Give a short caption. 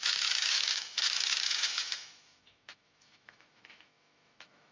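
Socket wrench on a long extension turning a catalytic converter stud nut.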